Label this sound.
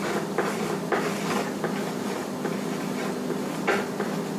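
paintbrush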